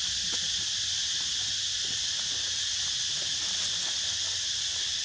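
Steady, high-pitched chorus of insects, an unbroken shrill hiss with no pauses, with a few faint rustles underneath.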